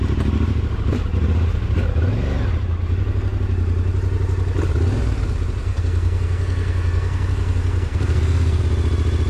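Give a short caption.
Yamaha Ténéré 700's parallel-twin engine running under load on a muddy forest trail.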